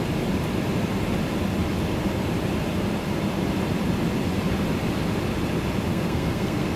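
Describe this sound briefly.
Steady low road and engine rumble heard inside a moving car's cabin.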